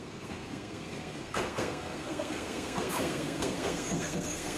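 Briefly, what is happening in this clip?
JR West 221 series electric train pulling into the platform, growing steadily louder as it nears and passes, its wheels clicking and clattering over the rail joints.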